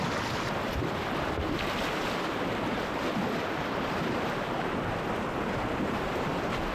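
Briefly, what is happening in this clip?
River rapids running high, a steady rush of whitewater around the kayak, with kayak paddle strokes splashing in the water. Wind buffets the helmet-mounted microphone.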